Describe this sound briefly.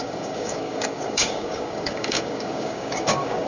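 Chewing a mouthful of grilled chicken from a skewer, with about five sharp mouth clicks spread through, over a steady low hum.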